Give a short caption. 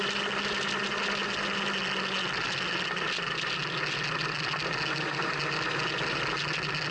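Motorcycle engine running under way, with a steady rush of wind and road noise.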